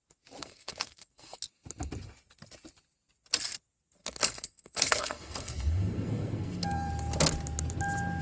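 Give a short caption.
Keys jangling and clicking against the ignition of a Toyota Tundra.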